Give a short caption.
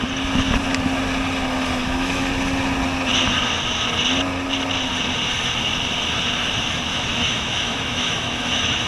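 Jet ski engine running under way, with wind and water noise rushing past.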